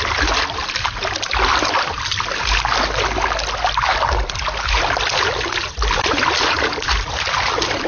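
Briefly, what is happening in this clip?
Water sloshing and splashing in uneven surges as a fishing net is worked through shallow pond water.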